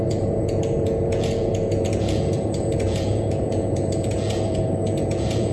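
Laser panel-repair machine at work: a steady hum with quick, irregular clicks, several a second, while it cuts a short circuit on an LCD panel's GOA circuit.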